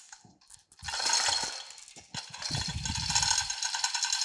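Overhead chain hoist being worked to lower a heavy cast-iron saddle onto the machine's bed ways. After a few scattered clicks, its chain rattles and clicks rapidly and without a break from about a second in.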